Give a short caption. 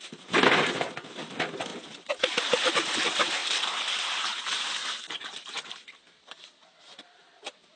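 Hand-harvesting and kitchen prep sounds: leaves rustling and scattered sharp snaps and knocks as bell peppers are picked and handled.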